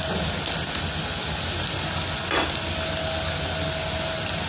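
Potato chunks deep-frying in a kadai of hot oil, a steady sizzle. A metal slotted spoon stirs them, with a few light clicks early on and one sharper tap against the pan about two and a half seconds in.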